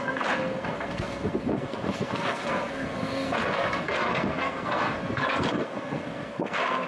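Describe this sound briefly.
JCB tracked excavator working: its diesel engine and hydraulics run while the steel bucket knocks and scrapes through rock and loose soil. There are steady knocks throughout.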